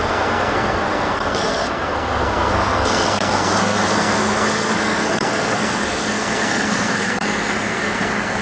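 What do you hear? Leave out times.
Diesel engines of wheel tractor scrapers working hitched in push-pull pairs, a loud steady drone. The low engine note swells and eases several times as they load and haul.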